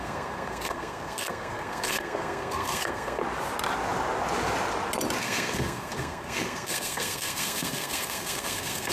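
Irregular knocks and clinks of food-stall kitchen work, about a dozen sharp hits, a few ringing briefly, the loudest about halfway through, over a steady background hiss.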